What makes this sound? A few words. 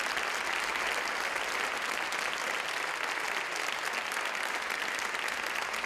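audience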